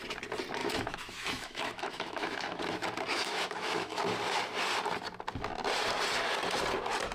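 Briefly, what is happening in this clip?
Paper wrapping being torn and peeled off a cardboard trading-card box: bursts of tearing, crinkling and scratchy rustling with quiet gaps between.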